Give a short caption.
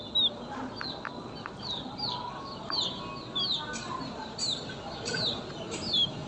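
Newly hatched Light Sussex chick peeping continuously.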